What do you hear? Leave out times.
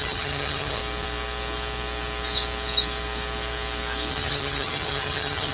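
Steady electrical hum with a buzzy edge.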